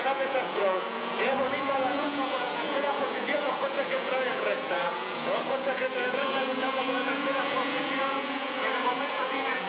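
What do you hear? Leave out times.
Radio-control model racing cars running laps on a track, their motors' whine rising and falling as they pass, over a steady background of voices.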